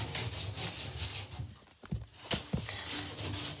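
Plastic hanger scraping the bottom of a bathtub in short rubbing strokes to lift soap scum, with a brief lull about halfway and a couple of light knocks after it.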